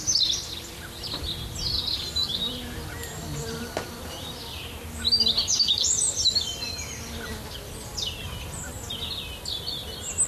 amb - outdoor nature birds
ambiance, ambience, birds, field-recording, galiza, nature